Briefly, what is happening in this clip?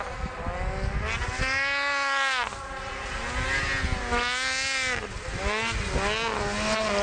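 Snowmobile engine revving up and down over and over, its pitch rising and falling as the machine accelerates and eases off.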